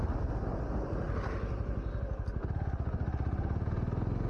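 Suzuki Gixxer SF 250's single-cylinder engine running through a slip-on aftermarket exhaust while the motorcycle is ridden, a steady low throb of firing pulses.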